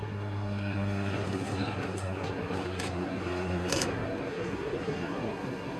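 A ship's horn sounding one long, steady, low blast of about four seconds, which then dies away.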